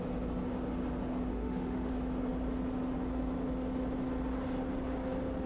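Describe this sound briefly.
Volvo B7TL double-decker bus under way, heard from the upper deck: its D7C six-cylinder diesel and drivetrain give a low rumble with a steady whine that climbs slowly in pitch.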